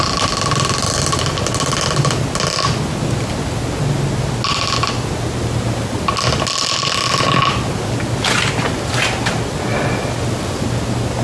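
Metal ball chain, a ceiling-fan pull chain, rattling in several separate bursts as it is handled, the longest lasting about a second and a half.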